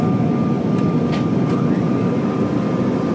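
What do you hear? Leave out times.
Cabin noise inside a CRJ1000 regional jet on approach with its flaps extended: a steady roar of airflow and its rear-mounted General Electric CF34 turbofans, with a steady high whine over it.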